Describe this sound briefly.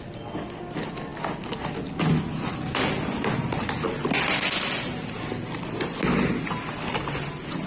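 Crinkling plastic gloves and rustling cardboard as a box cutter slits the packing tape on a cardboard box and the flaps are pulled open. Scattered small clicks and scrapes.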